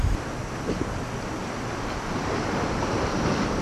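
Choppy sea water washing around a kayak, with wind blowing on the microphone, gusting low in the first moment and then steady.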